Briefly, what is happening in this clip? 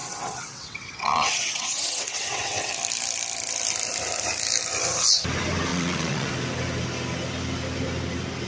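Gas string trimmer running at high speed.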